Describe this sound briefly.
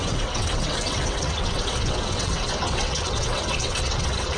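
Turtle tank's water filter running: a steady rush and splash of moving water.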